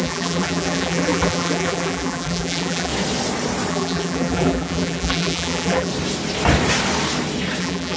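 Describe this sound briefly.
Handheld shower sprayer running steadily as water sprays onto a wet Cocker Spaniel's coat and into the bathtub.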